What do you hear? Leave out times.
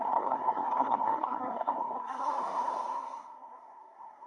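Scuba diver breathing through a regulator underwater.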